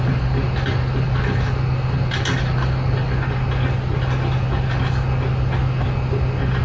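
Light metallic clicks and taps of bolts being threaded by hand into the leg of a Curt fifth-wheel hitch, left loose rather than tightened. A few separate clicks, the clearest near the middle, sit over a steady low hum.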